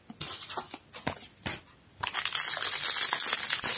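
A few soft taps of cards being handled, then from about two seconds in a trading-card booster pack's crinkly wrapper crackling and tearing as it is ripped open.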